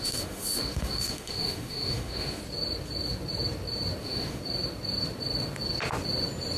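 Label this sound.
cricket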